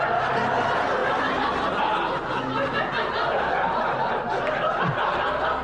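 Studio audience laughing: a long wave of laughter from many people that swells up just as it begins and holds.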